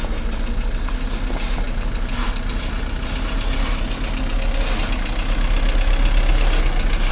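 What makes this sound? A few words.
truck engine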